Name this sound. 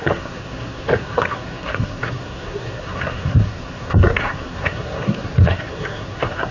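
boat hull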